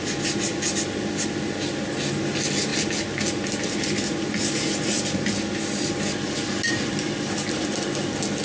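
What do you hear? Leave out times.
Flat brush stroking acrylic paint onto paper: a soft, continuous scratchy brushing, with four sharp clicks spaced through it.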